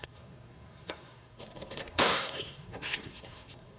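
Tools and small metal and wooden objects being handled on a workbench: a few light clicks and knocks, with a short, louder scraping rustle just past the middle.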